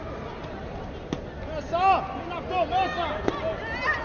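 Several short, high-pitched shouts in quick succession from about two seconds in, with two sharp impact smacks, one just before the shouts and one among them.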